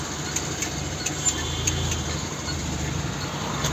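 Truck engine running under load, heard from inside the cab while driving, with faint short ticks at a regular pace of about every two-thirds of a second.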